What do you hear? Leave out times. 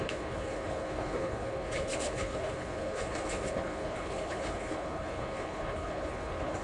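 A steady mechanical hum with one constant tone over a low rumble, broken by a few light clicks.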